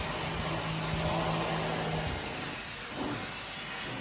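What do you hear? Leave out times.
Torch cutting a hole through a steel beam.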